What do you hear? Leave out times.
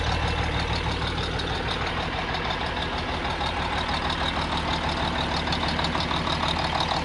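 Case 2470 tractor's six-cylinder diesel engine running steadily.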